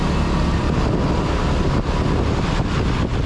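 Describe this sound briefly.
Motor scooter on the move: wind rushing over the action camera's microphone, with the scooter's engine and tyre noise running steadily underneath.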